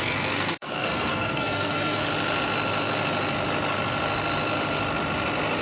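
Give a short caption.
Tractor engine idling steadily.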